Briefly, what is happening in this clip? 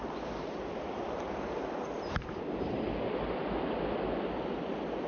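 Shallow river water rushing steadily over a stony bed.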